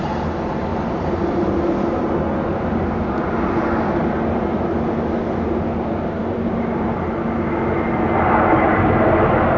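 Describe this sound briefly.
Airbus A320-232 with IAE V2500 jet engines landing.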